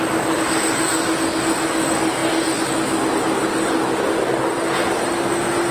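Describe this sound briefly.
Steady airport apron noise: a jet turbine's constant whine over a broad rushing roar.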